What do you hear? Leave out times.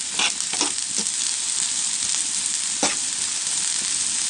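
Hash browns, onions and sliced sausage sizzling in a non-stick frying pan on a wood stove: a steady sizzle, with sharp clicks and scrapes now and then from a fork stirring against the pan.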